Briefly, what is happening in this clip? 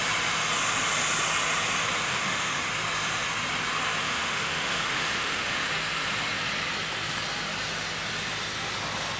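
Fountain water falling and splashing into its pool, a steady rushing hiss.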